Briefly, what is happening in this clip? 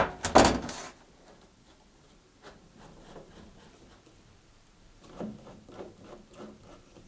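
Scattered thunks and knocks of sheet-metal panels being fitted back onto an LG tumble dryer's cabinet as the top and side panels go on.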